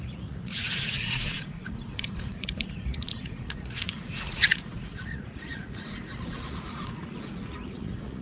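Spinning reel whirring for about a second as line runs through it under the load of a hooked fish, followed by faint scattered clicks and ticks and one sharper tick near the middle.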